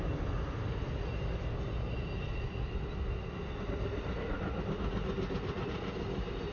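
Amtrak passenger train passing close by, a steady loud rumble of wheels on the rails.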